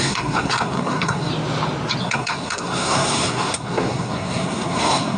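Socket ratchet clicking in short, irregular runs of sharp clicks as the oil drain plug is snugged down into the oil pan.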